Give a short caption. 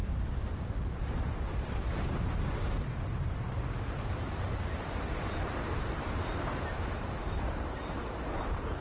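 Wind buffeting the microphone.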